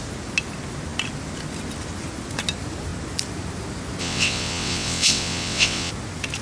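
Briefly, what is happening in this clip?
Dry driftwood sticks clicking and tapping against one another as they are laid by hand into a fire lay.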